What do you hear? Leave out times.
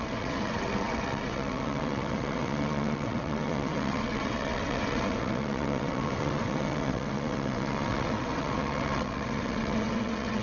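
Liebherr 932 30-tonne tracked excavator's diesel engine running steadily while the hydraulics work the boom and bucket.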